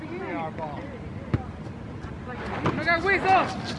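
Voices of soccer players and spectators calling out across the field, fainter than a nearby speaker, with one sharp knock about one and a half seconds in.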